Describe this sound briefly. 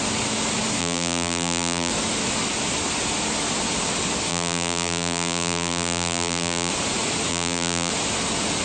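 Wheat flour milling line running: a steady, loud, even rush of machine noise, with a faint low hum.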